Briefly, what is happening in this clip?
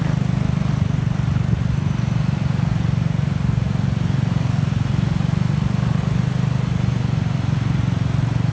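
Steady drone of motor scooter engines, heard from aboard one of a group of scooters riding together, with voices heard at times.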